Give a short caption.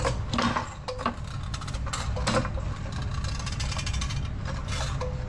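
Scattered sharp knocks and clicks.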